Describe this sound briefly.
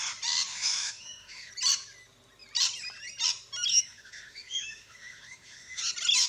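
A flock of rainbow lorikeets squawking and chirping.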